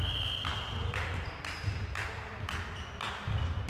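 Volleyballs being struck and bouncing on a sports-hall floor: a series of sharp, echoing smacks about every half second, with a short high squeak early in the sequence.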